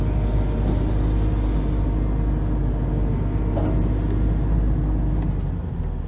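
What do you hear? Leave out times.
John Deere 135G excavator's diesel engine running steadily as the machine travels forward on its tracks.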